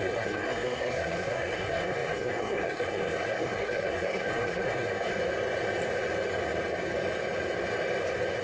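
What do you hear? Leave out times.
Steady hissing roar of the propane starting burner heating the hot head of a 15 HP Fairbanks Morse Type Y oil engine.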